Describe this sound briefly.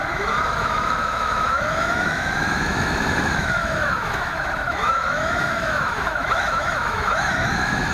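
WLtoys A979 1/18-scale 4WD RC truck's electric motor and gears whining, the pitch rising and falling as the throttle is worked, over a steady rumble of the wheels on a concrete floor, heard from a camera riding on the truck.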